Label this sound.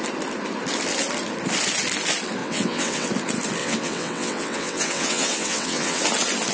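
plastic bag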